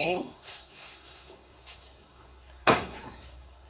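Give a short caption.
Metal spoon stirring coconut milk in a stainless steel pot, knocking and scraping against the pot's side.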